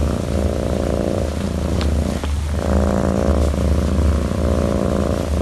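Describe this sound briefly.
Golden chinchilla British Shorthair cat purring faintly while being stroked.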